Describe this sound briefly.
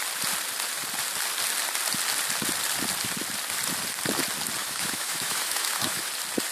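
Steady high hiss with scattered crackles.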